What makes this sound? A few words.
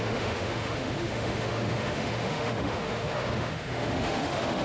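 ocean waves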